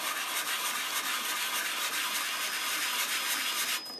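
Nexgen Lucky Bee clay-composite poker chips rubbed by hand on fine 180-grit sandpaper, a steady scratchy sanding that stops abruptly near the end. It is the chips' slick surface being sanded off.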